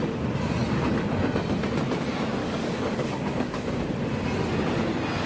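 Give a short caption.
Intermodal freight train of double-stack container and trailer cars rolling by, its steel wheels clattering over the rail joints in a steady, unbroken run of clicks and rumble.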